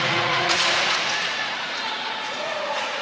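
Ice hockey arena sound during live play: a steady murmur of crowd and voices, with skates on the ice and a couple of sharp stick-and-puck clicks near the start and about half a second in.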